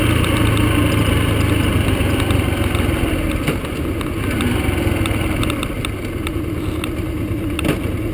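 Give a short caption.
Yamaha XTZ125 motorcycle's single-cylinder four-stroke engine running under way, its pitch holding steady and stepping down a few times.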